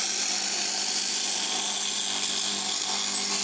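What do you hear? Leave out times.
JASIC WF-22L handheld fiber laser in cleaning mode stripping the oxide scale off black hot-rolled steel plate: a steady hissing crackle from the sparking surface, over a constant low hum.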